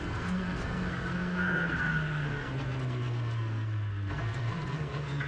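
Škoda Fabia RS Rally2's 1.6-litre turbocharged four-cylinder engine heard inside the cockpit at speed, its pitch sagging slowly as the revs drop. Past the middle the revs rise briefly, then fall off quickly near the end.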